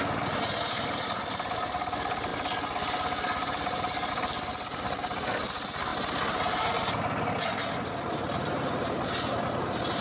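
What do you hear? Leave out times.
Homemade bench circular saw ripping a dry acacia log: the engine-driven blade runs steadily while its teeth rasp through the wood. The high cutting hiss drops away briefly a few times while the drive keeps running.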